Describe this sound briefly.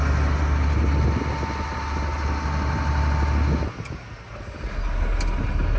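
1994 Case IH 7220 Magnum tractor's six-cylinder diesel engine running steadily under the cab floor while the power-shift tractor is worked through its gears.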